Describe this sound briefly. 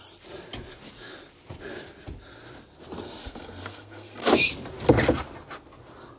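Muffled knocks, bumps and scrapes of PVC conduit being worked through a cramped attic space behind a wall, mixed with a person's heavy breathing.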